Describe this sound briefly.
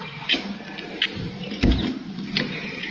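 Scattered plastic clicks and knocks from handling a Skoda Octavia III's rear wiper arm and blade as the blade is worked off its mount.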